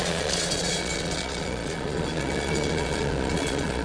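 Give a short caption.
Agmac PPA-05 colloid-mill emulsifier's electric motor starting up to a steady hum.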